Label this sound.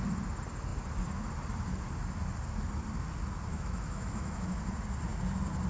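insect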